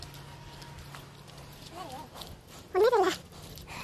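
Two short animal calls, each rising and falling in pitch: a faint one about two seconds in and a louder one about a second later.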